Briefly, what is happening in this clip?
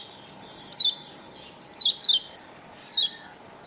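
Lombok yellow white-eye (kecial kuning) calling.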